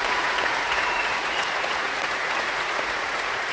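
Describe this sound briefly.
Steady applause from an audience, dense clapping that goes on unbroken.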